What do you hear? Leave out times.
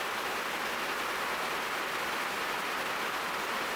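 Steady rain falling on a car, heard from inside the cabin as an even hiss of drops on the roof and glass, growing slightly heavier over the stretch.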